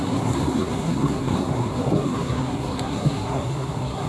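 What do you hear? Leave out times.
A vehicle driving along a road: a steady low engine hum under road and wind noise.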